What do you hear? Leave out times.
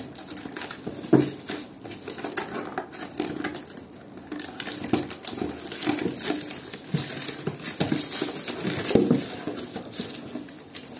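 Clear plastic stretch wrap crinkling and tearing as it is pulled off a cardboard box, with the cardboard being handled, rubbed and knocked now and then.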